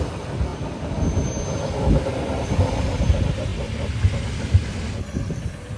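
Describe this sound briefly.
ED4M electric commuter train moving along a platform, its wheels rumbling and knocking irregularly over the rails.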